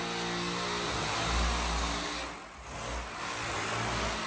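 Corded handheld electric power tool cutting into a plaster and brick wall, running steadily under load with a motor hum. The noise dips briefly a little past halfway, then picks up again as it bites back in.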